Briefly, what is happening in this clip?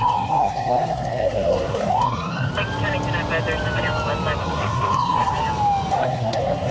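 Police car siren on wail, heard from inside the pursuing patrol car.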